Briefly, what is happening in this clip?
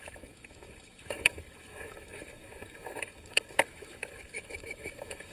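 Kayak paddling.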